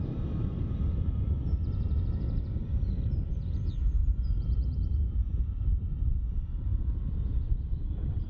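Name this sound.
model aircraft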